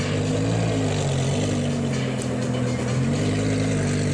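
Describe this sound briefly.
Lamborghini Gallardo LP560's V10, fitted with an Armytrix valvetronic exhaust, revved repeatedly in short blips while standing still.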